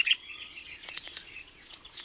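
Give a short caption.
Forest ambience: small birds chirping in quick runs of short high notes over a thin, steady high insect trill, with a few faint clicks.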